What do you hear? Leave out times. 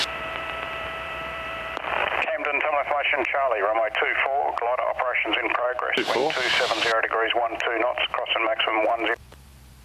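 Voice transmission over the aircraft's VHF radio, heard through the intercom audio feed.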